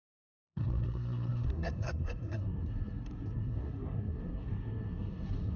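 Car driving, heard from inside the cabin: a loud, steady low rumble of road and engine noise that cuts in abruptly just under a second in.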